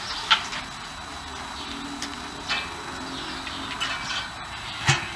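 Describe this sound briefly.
A few sharp clicks and knocks.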